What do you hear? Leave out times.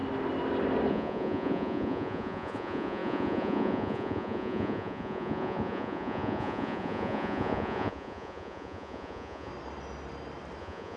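Airbus A350-900's Rolls-Royce Trent XWB turbofans at takeoff power as the airliner climbs out close by: a loud rushing jet noise with wavering engine tones.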